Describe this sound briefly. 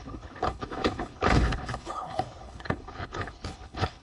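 Irregular knocks and clicks of hands working plastic steering-column trim in a car cabin, about a dozen sharp knocks spread out with quieter handling noise between.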